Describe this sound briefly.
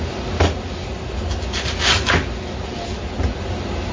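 Chef's knife cutting a Korean radish on a wooden cutting board.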